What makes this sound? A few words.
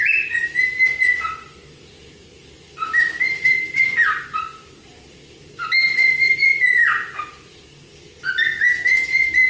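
cockatiel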